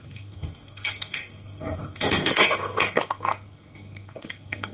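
Sharp plastic clicks and knocks from a pressure cooker lid's handle and its removable part being worked by hand. A few clicks come about a second in, then a denser run of them, the loudest about two and a half seconds in, over a faint low hum.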